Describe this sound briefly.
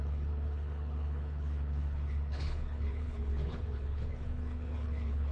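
Komatsu 875 forwarder heard from inside its cab: the diesel engine's steady low drone while the hydraulic crane swings and loads logs.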